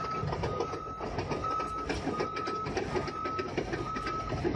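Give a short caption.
Large crawler bulldozer's diesel engine running with its tracks clattering.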